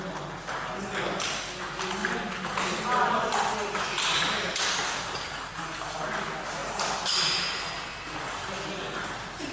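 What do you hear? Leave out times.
Table tennis ball in play: a quick run of sharp clicks as it is struck by the rackets and bounces on the table, with people's voices in the hall.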